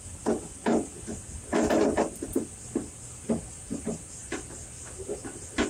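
Clicks and knocks of hardware being handled inside a desktop computer case while a replacement hard disk is fitted. A sharp knock a little under a second in and a quick cluster of knocks about two seconds in are the loudest, followed by fainter scattered clicks.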